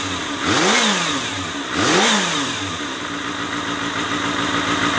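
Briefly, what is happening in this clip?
Kawasaki ZXR250's 250 cc inline-four engine revved repeatedly while standing, about fifteen quick throttle blips that each rise sharply and fall back to idle, with short idles between groups. It is a freshly serviced engine running cleanly.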